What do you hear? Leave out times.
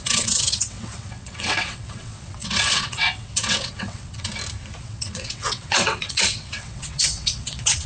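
Scattered, irregular metallic clicks and clinks of a ratchet wrench and socket working loose the bolt in a Mud Buddy mud-motor transmission's pulley, with the tools knocked and handled between strokes.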